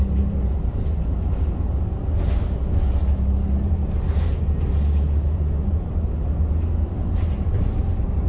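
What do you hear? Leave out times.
Scania L94UB single-deck bus heard from inside the saloon while under way.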